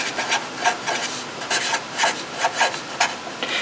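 Sharpie felt-tip marker writing on paper: a run of short, faint, irregular strokes as words are written out.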